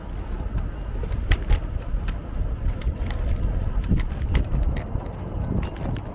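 Scooter rolling along a path: a steady low rumble from the wheels and wind on the microphone, with frequent sharp clicks and rattles.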